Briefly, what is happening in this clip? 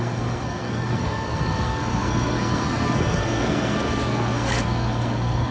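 Outdoor air-conditioner condenser unit running.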